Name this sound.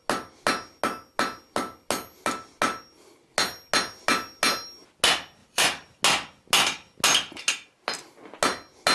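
hammer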